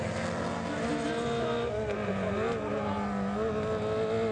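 Several autocross race car engines revving hard on a dirt track. Their pitches rise and fall as the cars accelerate and change gear.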